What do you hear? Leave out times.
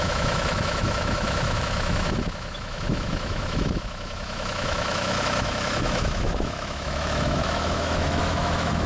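John Deere 5320 tractor's diesel engine running steadily while its front-mounted rotary broom spins against the pavement with a hissing sweep. Short gusts of wind rumble on the microphone throughout.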